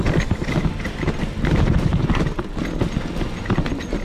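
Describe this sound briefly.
Mountain bike clattering over a stony trail, a dense, irregular run of knocks, rattles and thumps.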